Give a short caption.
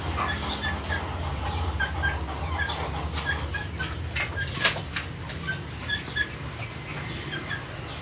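A flock of chickens clucking softly and steadily in short repeated calls while feeding, with scattered sharp taps of beaks pecking at the feed bowls. A steady low hum runs underneath.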